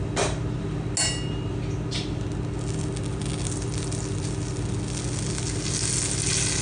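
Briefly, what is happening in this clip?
Butter sizzling as it melts in a hot Matfer Bourgeat carbon steel frying pan while a stick of it is rubbed around the pan.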